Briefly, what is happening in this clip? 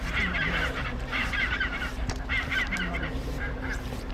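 Chinstrap penguin colony calling.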